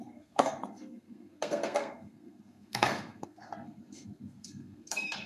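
Cotton pad wiping detox cream off the skin of a face: a handful of short swishing rubbing strokes, over a faint steady hum.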